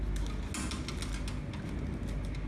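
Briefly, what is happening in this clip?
Plastic packing film being threaded by hand through a packing machine's rollers and guides.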